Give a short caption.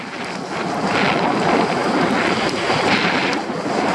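Skis scraping and hissing over packed snow during a downhill run, with wind rushing over the microphone.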